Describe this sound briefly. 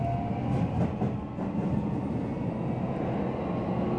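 Toyo hybrid SiC VVVF inverter and traction motors of a Keikyu New 1000 series train pulling away from a station. The whine rises in pitch as the train gathers speed, heard from inside the car over growing wheel-on-rail rumble.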